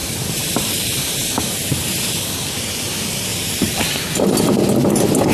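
Hands seasoning and handling chunks of raw beef shoulder on a wooden cutting board: a few soft clicks, then about a second of rustling and crackling near the end, over a steady faint hiss.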